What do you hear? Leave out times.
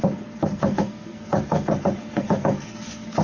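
A paintbrush dabbing acrylic paint onto a stretched canvas, each dab tapping the canvas.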